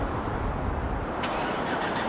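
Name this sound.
truck engine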